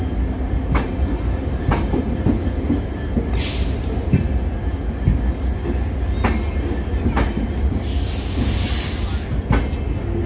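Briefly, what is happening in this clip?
Indian Railways passenger coaches rolling past on departure: a steady rumble with irregular clicks as the wheels cross rail joints.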